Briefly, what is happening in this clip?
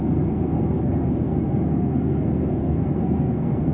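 Steady in-flight cabin noise of an airliner: jet engine and airflow noise, heavy in the low range with a few faint steady hum tones, unchanging throughout.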